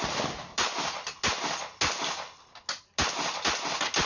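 Semi-automatic pistol fired in a steady string of about seven shots, roughly one every half to two-thirds of a second, each a sharp crack.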